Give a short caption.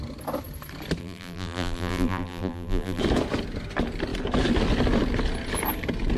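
Mountain bike riding over rock and dry leaves.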